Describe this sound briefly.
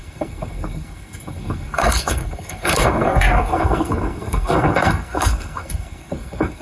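A Persian cat playing at a plastic ball-track toy on carpet: irregular knocks and clatters of paws and body against the plastic track.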